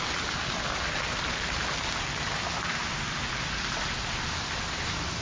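Wind on the microphone outdoors: a steady rushing hiss with uneven low buffeting.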